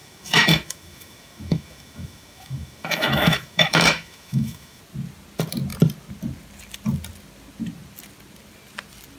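Small scissors snipping thread with a sharp click about half a second in, then a rustle and a loud metallic clack near four seconds. Soft taps and rustles follow as wire-stemmed craft flowers are handled over a velvet cushion.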